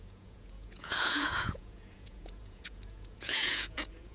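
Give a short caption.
A crying woman sniffling.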